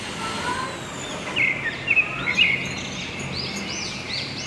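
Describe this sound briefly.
Small birds chirping in quick repeated notes.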